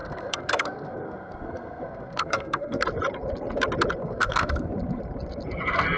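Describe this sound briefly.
Bafang BBS mid-drive electric bike ridden along a street.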